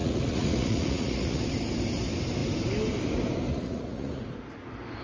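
Hot-air balloon's propane burner firing overhead: a loud, steady rushing blast that dies away about four seconds in.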